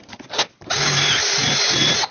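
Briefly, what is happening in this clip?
Festool cordless drill with twist drill bits boring holes into softwood, laminated chipboard and hardwood, running in a rapid series of short stop-start bursts of a steady motor whine.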